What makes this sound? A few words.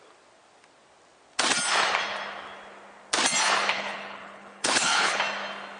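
gunshot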